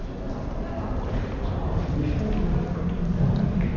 Kimyoung Lava Cave - Kimyoung Lava Cave and Manjanggul Lava Cave
Jeju Island has a series of remarkable lava tube caves. Manjanggul Cave is open to the public and people enjoy the fascinating resonance of the space by vocalising while exploring the tunnels extent. Nearby Kimyoung Cave is not open to the public...and proved a great place to enjoy the rich sonic textures of the underworld.